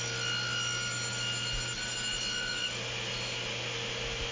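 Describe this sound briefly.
Table saw running with its blade tilted to 45 degrees, cutting a miter in a mahogany board.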